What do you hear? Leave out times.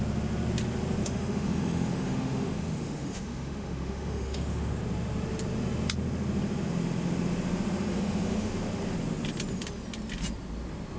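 A heavy lorry's V8 diesel engine running under load as it climbs a hill, heard from inside the cab.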